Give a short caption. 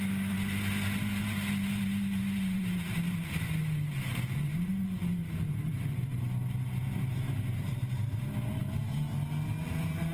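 Nissan Sentra B15's SR20 four-cylinder engine running hard on track, heard from on board: the engine note holds high, drops and climbs back several times as the car lifts, shifts and accelerates through corners, with a steady hiss of wind and road noise over it.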